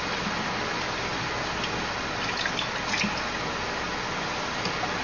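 Potato slices dropped and stirred in a pot of hot water with a wire spider strainer: a scattering of small splashes and light clicks, busiest around the middle, over a steady background noise.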